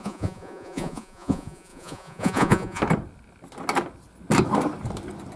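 Scattered knocks, clicks and rustles of a front storm door being pushed open and footsteps going out through it, with brief handling noise in between.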